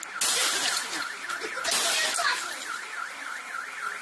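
Car alarm sounding with a fast warbling sweep, about four a second. Two loud bangs cut across it, about half a second in and again about two seconds in.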